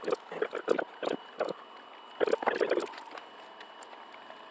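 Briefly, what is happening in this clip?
Irregular crinkling and clicking of LiPo pouch cells and their plastic film being handled and peeled apart by hand.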